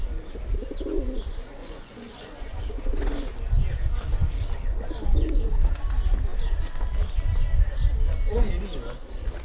Pigeons in baltimarket near Baltijaam
Pigeons and local customers passing by. (jaak sova)